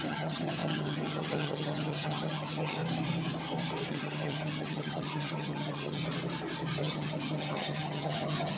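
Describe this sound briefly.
Multi-crop cleaner-grader running: its motor and shaking sieves give a steady drone, over the continuous hiss and rattle of soybeans sliding down the screens and pouring into a plastic tub.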